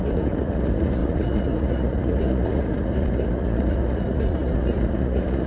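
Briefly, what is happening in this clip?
Steady road and engine noise of a car cruising at expressway speed through a tunnel, heard from inside the cabin. It is a constant low rumble with no sudden events.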